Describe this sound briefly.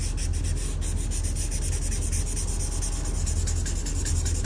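A felt-tip marker nib rubbing across drawing paper in continuous shading strokes, a soft scratchy hiss with a few short breaks where the nib lifts. A steady low hum runs underneath.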